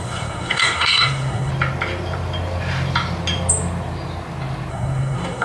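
Light metal clinks and taps as a clutch pressure plate and disc are handled and set against the flywheel, with a cluster about a second in and more near the end.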